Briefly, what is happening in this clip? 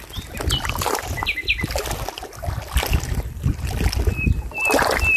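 Waterside ambience: a low rumble of wind on the microphone and water sloshing, with a small bird calling, a few short chirps.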